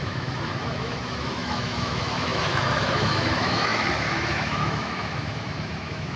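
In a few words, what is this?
road traffic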